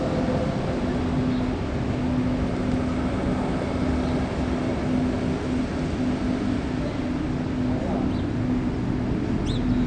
Rue Paul Eluard, Saint-Denis, France - Outside Theatre Gerard Philipe
This recording is one of a series of recording, mapping the changing soundscape around St Denis (Recorded with the on-board microphones of a Tascam DR-40).
25 May